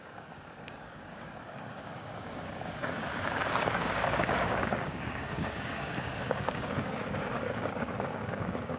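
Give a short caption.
Jeep Cherokee Trailhawk driving on a dirt and gravel trail.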